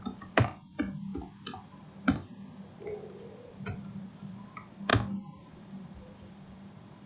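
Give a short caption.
Computer keyboard and mouse clicks.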